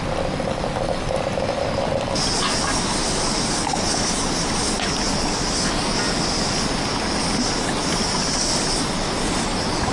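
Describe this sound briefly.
Hot water trickling from a samovar's tap into a glass teapot.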